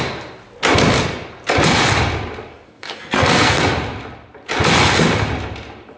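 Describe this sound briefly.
Koshine 150 two-stroke enduro engine being kick-started without throttle and not catching.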